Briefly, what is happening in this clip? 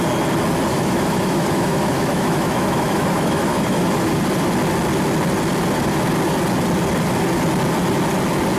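Helicopter in flight: a steady drone of turbine engines and rotor with no change in level.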